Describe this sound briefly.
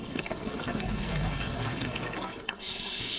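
Scuba diver breathing through a regulator underwater: a long bubbling exhale.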